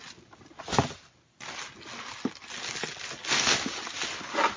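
Rustling and crinkling of shoe packaging being handled, with a single knock about a second in.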